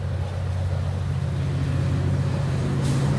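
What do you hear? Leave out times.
Metra bilevel commuter train pulling away from the platform and gathering speed, pushed by a diesel locomotive at the rear. A steady low diesel engine drone runs under a high whine that rises steadily in pitch as the train accelerates.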